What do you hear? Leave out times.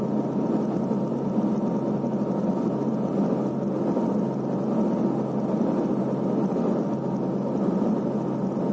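Cabin noise of a Let L-410 UVP-E20 twin turboprop in flight: the engines and propellers run at a steady drone, with a low propeller hum under a constant rush of engine and air noise and a faint steady whine above it.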